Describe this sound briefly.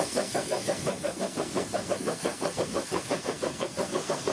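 Saddle-tank steam locomotive working hard with a train of loaded coal wagons.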